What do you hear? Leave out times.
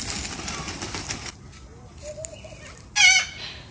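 Parrots calling in short bursts.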